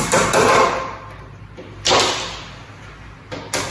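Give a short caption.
Hammering on flat-pack furniture parts during assembly of an IKEA Malm bed: several quick runs of four or five sharp strikes, each run fading away.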